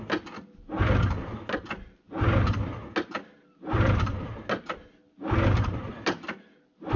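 Yamaha V-Max 540 snowmobile's two-stroke twin engine being pull-started on full choke: six hard pulls of the recoil starter, about one and a half seconds apart, each a short rush of cranking followed by a few light clicks as the rope rewinds. The engine cranks but does not fire.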